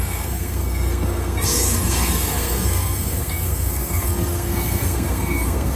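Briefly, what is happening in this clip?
ACE bilevel passenger cars rolling past on the rails: a steady low rumble of wheels on track with faint wheel squeal.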